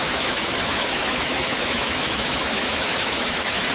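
Water rushing over rocks in a shallow stream, a steady, even rush.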